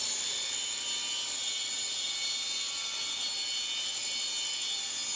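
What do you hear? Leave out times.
Table saw running, its blade cutting a V-groove into a spinning round of scrap pine turned by an electric drill.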